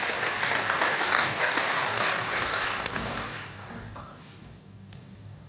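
Audience applauding, dying away about three and a half seconds in, followed by a quiet room with a faint click or two.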